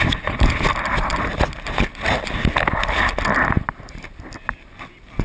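Wind and water noise on a paddle raft, with scattered knocks and clicks. About three and a half seconds in it drops to a faint hiss broken by two sharp clicks.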